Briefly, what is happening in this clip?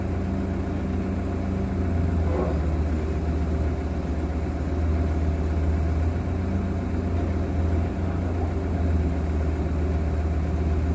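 An engine idling steadily, heard from inside a vehicle cabin: a constant low hum that holds the same pitch and level throughout.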